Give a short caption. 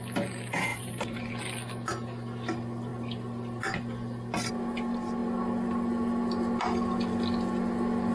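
A string of short, sharp clinks and taps of a ladle and dishes against a stainless-steel pot and bowl while miso soup is served, over a steady low hum.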